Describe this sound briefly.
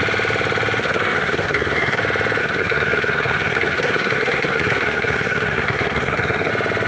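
Motorboat engine running steadily, heard from aboard the boat, with a rapid, even beat of firing pulses.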